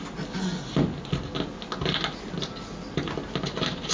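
Microphone handling noise against clothing: soft rustling with scattered light clicks and one sharp knock about a second in.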